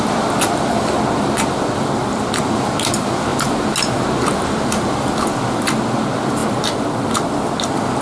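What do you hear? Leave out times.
A person eating with chopsticks from a ceramic bowl: scattered small clicks of chopsticks against the bowl and soft chewing, over a steady low room hum.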